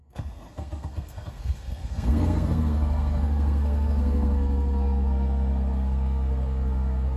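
A flood-damaged 2004 Mercedes-Benz SLK 320's 3.2-litre V6 being cranked by the starter for about two seconds, then catching and settling into steady running.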